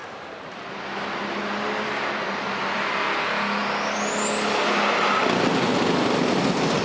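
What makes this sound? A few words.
tractor engine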